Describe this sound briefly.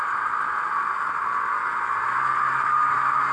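Snowmobile engine running while under way.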